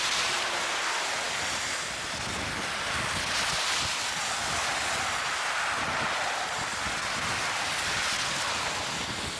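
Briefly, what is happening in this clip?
Traffic on a wet highway.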